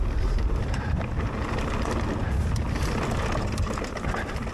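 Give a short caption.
Electric mountain bike riding over a dirt trail.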